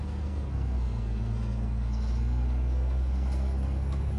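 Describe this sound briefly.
Cummins diesel engine of an Alexander Dennis Enviro 500 MMC double-decker bus, heard from inside the cabin, pulling the bus along.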